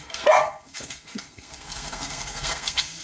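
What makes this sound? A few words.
dog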